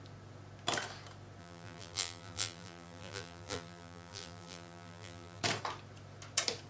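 Sharp plastic-and-metal clicks of DIMM slot latches being snapped open and DDR3 RAM sticks being pulled from an HP DL580 Gen8 memory cartridge: about eight separate clicks at uneven intervals over a steady low hum.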